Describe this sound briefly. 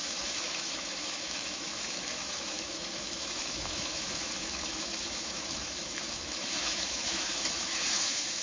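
Diced chicken deep-frying in hot oil in a wok, sizzling steadily as it is stirred with a metal skimmer, over the steady noise of a 100,000 BTU gas wok burner running at full flame.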